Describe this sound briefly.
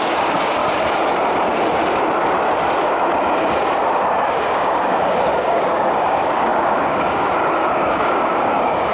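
Peppercorn A1 Pacific steam locomotive 60163 Tornado passing at speed with a train of coaches.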